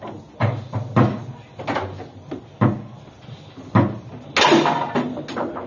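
Foosball table in play: sharp clacks and knocks of the hard ball against the plastic players and table walls, and of the steel rods knocking as they are shifted. The knocks come irregularly, a few a second at times, the loudest cluster about four and a half seconds in.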